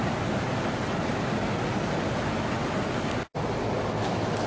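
Steady, even hiss of background noise, cut off for a moment about three and a half seconds in, with a couple of faint taps near the end.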